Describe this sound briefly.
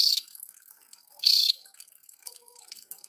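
Caged Javan grey-throated white-eye (opior jawa) calling.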